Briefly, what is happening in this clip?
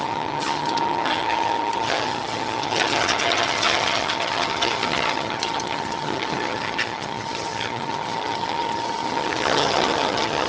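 Chopped nuts and walnut halves pouring and rattling off metal baking trays onto paper-lined sheet pans, in swells, over a steady background hum.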